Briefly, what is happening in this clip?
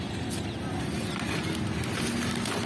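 Steady low background rumble.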